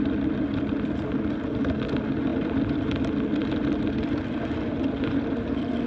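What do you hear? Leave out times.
Ride-on miniature train running along its track: a steady engine-like drone and rumble, with occasional light clicks.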